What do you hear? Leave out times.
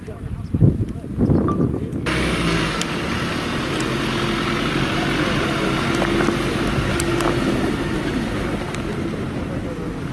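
Muffled murmur of a gathered crowd.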